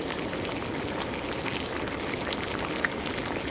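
Rice cooking in a pot of water on the stove: a steady bubbling hiss with faint scattered pops.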